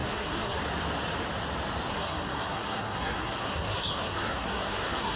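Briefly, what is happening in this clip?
Steady roar of highway traffic.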